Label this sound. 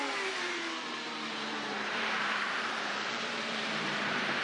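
race traffic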